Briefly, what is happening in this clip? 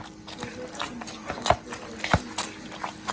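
A metal fork clicking, scraping and knocking against a bowl as mashed sweet potato is mixed with tapioca starch and shredded coconut.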